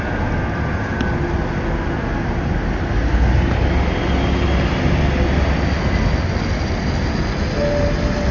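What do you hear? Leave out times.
Manchester Metrolink tram passing at close range: a steady rumble of its wheels and motors, mixed with bus and street traffic noise.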